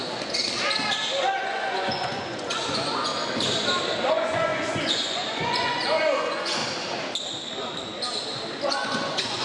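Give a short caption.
A basketball bouncing on a hardwood gym floor amid overlapping voices of players and spectators calling out, all echoing in a large gymnasium.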